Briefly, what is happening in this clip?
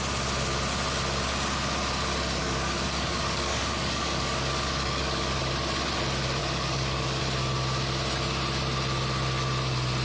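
Mahindra Arjun Novo 655 DI tractor's four-cylinder diesel engine running steadily with a deep hum, driving a PTO-powered rotavator as it works soil at creeper speed.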